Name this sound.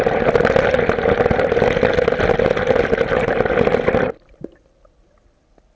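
water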